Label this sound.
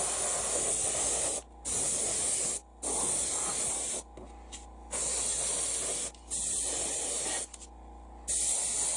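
airbrush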